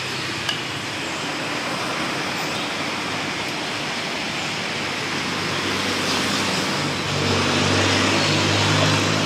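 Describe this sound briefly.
Road traffic: a steady hum of passing cars and motorbikes.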